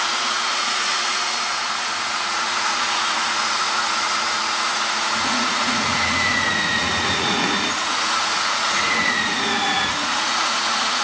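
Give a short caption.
Electric hand drill running steadily with a twist bit drilling through a thin metal protractor, a continuous motor whine.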